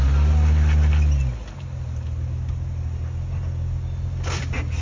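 Jeep Wrangler engine pulling as the vehicle crawls over rock. About one and a half seconds in it drops back to a lower, steady running note. A few short knocks come near the end.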